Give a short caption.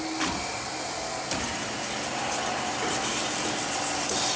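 Stainless steel lid edge-cutting and crimping machine running, its rollers trimming and rolling the rim of a spinning lid with a continuous metal-on-metal grinding scrape.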